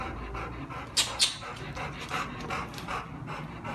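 Dogs panting steadily, about three breaths a second. Two brief sharp high-pitched sounds come just over a second in.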